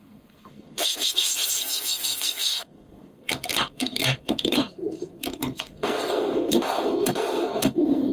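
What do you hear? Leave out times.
Small neodymium magnetic balls clicking sharply as they snap together, many clicks in quick runs, with softer scraping and rattling of the balls between them.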